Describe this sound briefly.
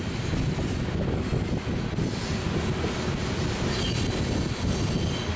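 BNSF grain train of covered hopper cars rolling past at steady speed: a continuous rumble of steel wheels on rail with clacking over the joints, and a thin high wheel squeal coming and going.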